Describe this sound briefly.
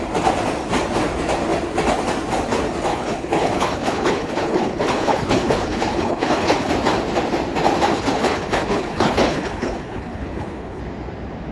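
R62A subway train pulling out of an underground station.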